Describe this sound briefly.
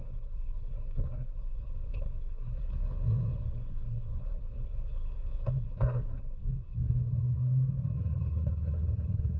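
ATV engine running steadily at idle.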